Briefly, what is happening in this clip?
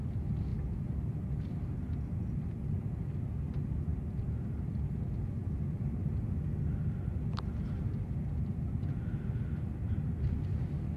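Steady low rumble of a vehicle being driven, heard from inside the cab: engine and tyre noise on the road.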